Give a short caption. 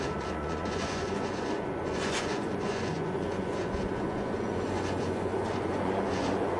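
Passenger train running at speed, heard from inside the carriage: a steady rumble and hiss of wheels on the rails, with recurring clicks from the track and a faint steady whine.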